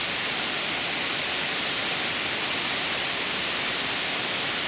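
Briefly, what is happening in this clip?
Steady rushing of water from a rocky mountain stream tumbling over boulders in small cascades.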